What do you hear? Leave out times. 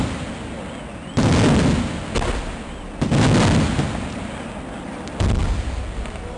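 Fireworks display at close range.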